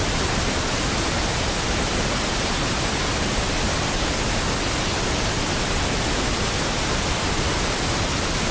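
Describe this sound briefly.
Steady, unchanging pink noise, a static hiss like a radio not tuned to a station.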